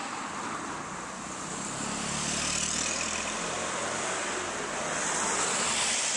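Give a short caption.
Road traffic.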